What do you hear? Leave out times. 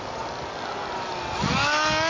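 Ultra micro RC jet's small electric motor whining in flight.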